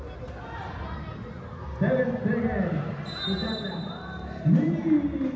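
Loud nearby voices talking and calling out at a basketball game, with a short high whistle blast, likely the referee's, about three seconds in.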